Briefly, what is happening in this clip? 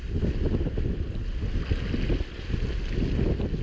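Wind buffeting the microphone on a boat at sea: a loud, gusting low rumble, with scattered light clicks and knocks.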